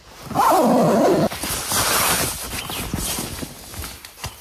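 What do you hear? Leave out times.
Nylon fabric rustling as an inflatable sleeping pad is handled and moved about.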